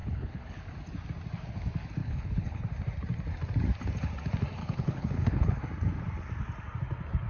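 Racehorse galloping on a dirt track: a fast run of hoofbeats on the dirt, swelling and fading as it goes by.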